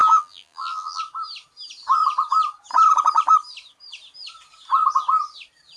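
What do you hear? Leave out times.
Zebra dove (perkutut) cooing.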